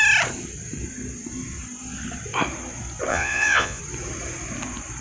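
Kitten meowing twice: a loud meow right at the start and a second, slightly quieter one about three seconds in, each rising then falling in pitch.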